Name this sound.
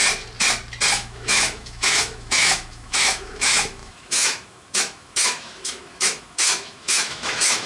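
spray can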